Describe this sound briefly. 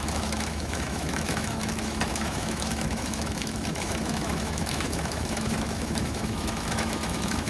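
Pole-and-line tuna boat's engine running steadily, a low hum with a steady tone, under a constant hiss of water spray.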